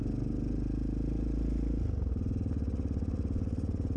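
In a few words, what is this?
motorcycle engine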